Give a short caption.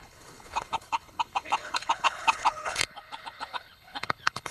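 Chickens in a pen: quick runs of clucks go on and off, with a few short, sharp rising calls.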